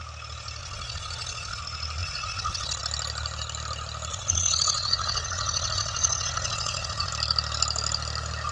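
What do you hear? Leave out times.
Massey Ferguson 240 tractor's three-cylinder diesel engine running steadily under load as it pulls a tine cultivator through the soil, growing louder over the course of the sound as the tractor comes closer.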